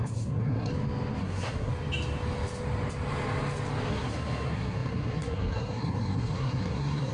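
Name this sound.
road traffic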